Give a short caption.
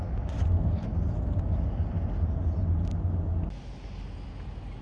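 Low, steady road rumble inside a moving vehicle.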